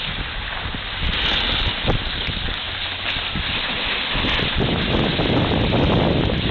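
Wind rushing over the microphone of a moving camera, mixed with the scraping hiss of a snowboard sliding over packed snow.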